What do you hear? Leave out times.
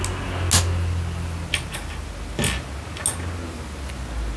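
K'nex plastic pieces snapping together as a model is assembled by hand.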